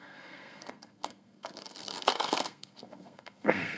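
Tarot cards being handled and shuffled by hand: soft, irregular rustling and flicking of card stock, loudest about two seconds in.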